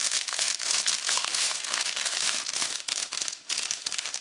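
Crinkling and crackling of a foil-lined snack packet being handled close up as the plastic tray of cheese twists is slid out of it: a dense run of sharp crackles with no let-up.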